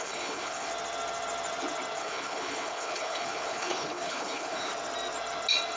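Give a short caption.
FDM 3D printer running a print, its stepper motors whining in several steady tones as the print head moves.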